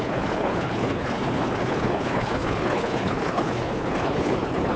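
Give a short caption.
Steady, loud rushing noise of wind buffeting the microphone over river water, even throughout with no distinct events.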